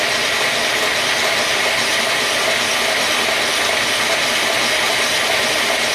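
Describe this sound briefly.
Bachmann large-scale Emily model locomotive running on roller stands, its electric motor and gearing whirring as the driving wheels spin. It grows slowly louder as the track voltage is turned up from about 10 to 15 volts.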